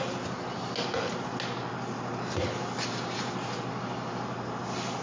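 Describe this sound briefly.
Soft scraping and rustling as gloved hands spread filling on a bread roll with a utensil and handle the bread.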